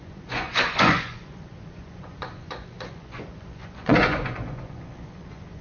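A door banging: a few knocks about half a second to a second in, a handful of light clicks, then one loud bang with a short ringing tail about four seconds in.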